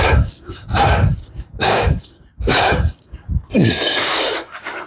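A man breathing hard while doing push-ups: sharp, noisy exhales about once a second, then a longer breath that drops into a falling grunt near the end as he gets up off the floor.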